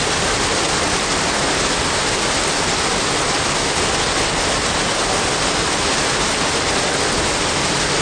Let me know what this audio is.
Heavy rain in a backyard with people talking
Recorded from balcony of an old house in a city. Apart from the heavy rain you hear people talking from other balconies.
Recorded in Basel, Switzerland.
fieldrecording, soundscape, rain, weather, raindrop, ambiance, raining, ambient, atmosphere, field, ambience, recording, water, drip, wet, drops, field-recording, storm, dripping, raindrops, nature